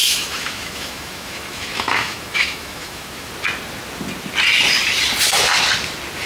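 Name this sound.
book pages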